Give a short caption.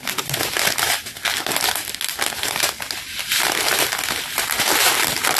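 Small clear plastic bags of round diamond-painting beads crinkling as they are handled one after another.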